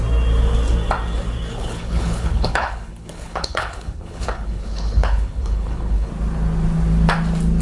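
Paint roller being worked back and forth through thick wet textured coating (Tuff Tex Eco) on a board, with scattered clicks and knocks over a steady low hum.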